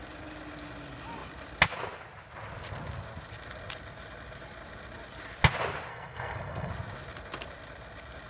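Second and third rifle volleys of a three-volley military honors salute, about four seconds apart. Each is a single sharp crack of rifles fired together, with an echo trailing off after it.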